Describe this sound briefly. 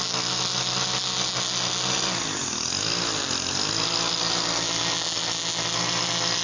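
Gas string trimmer engine running at high throttle while edging grass along a concrete sidewalk.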